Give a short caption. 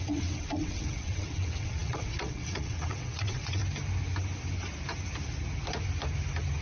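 Small detailing brush scrubbing and knocking against plastic and metal parts in a car's engine bay, loosening dry dirt, with several sharp clicks. A steady low rumble runs underneath.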